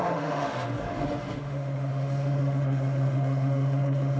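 Engine running: its pitch falls over the first second, then holds at a steady drone.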